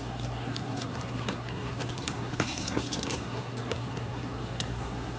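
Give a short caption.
Restaurant room tone: a steady low hum, with scattered light clicks and clinks of tableware and a few short rustles.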